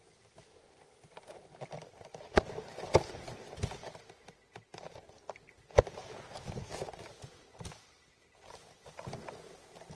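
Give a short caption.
A T-bar applicator pad being pushed through wet floor finish on a hardwood floor, making an irregular rubbing swish.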